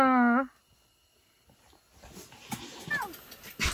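A person's drawn-out vocal sound, one held note falling slightly in pitch, that ends just over half a second in, then near silence with a faint click near the end.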